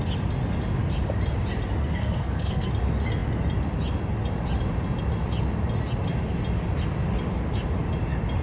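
Double-stack container freight train passing at a distance, a steady low rumble with scattered light high clicks.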